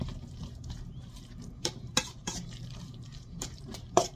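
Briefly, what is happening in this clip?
Hands squishing and kneading a moist mixture of deviled ham, canned tomatoes and crumbled biscuits in a stainless steel bowl.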